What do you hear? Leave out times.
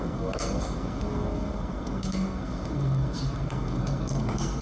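A handful of sharp, irregular clicks as a pointed tool snaps short pieces off a mother-of-pearl strip and presses them into place, the kkeuneumjil technique of nacre inlay.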